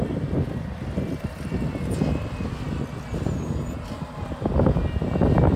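Bobcat compact track loader running and backing down a dirt slope: diesel engine noise with the rattle of the machine on its tracks, growing louder about five seconds in.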